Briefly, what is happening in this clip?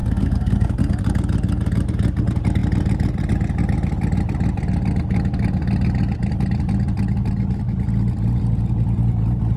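Twin-turbo 5.3 L LS V8 (an LM7 iron block) swapped into a Range Rover Sport, idling steadily.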